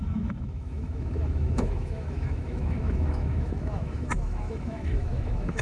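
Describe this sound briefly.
Open-wheel race car's engine idling with a steady low rumble, with a few sharp clicks and faint voices.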